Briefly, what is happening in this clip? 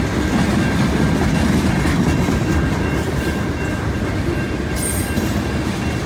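Freight cars of a long mixed freight train rolling past: a steady rumble of steel wheels on rail.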